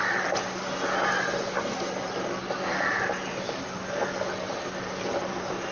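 Oil sizzling steadily as chana dal vadas shallow-fry in a pan, with a few light clicks of a metal spoon against the pan. A crow caws a few times in the background.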